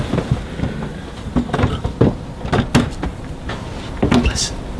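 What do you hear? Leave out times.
About six sharp knocks and thumps at irregular intervals.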